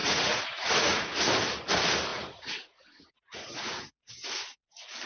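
Loud rustling and rubbing noise close to the microphone, coming in uneven bursts with short breaks.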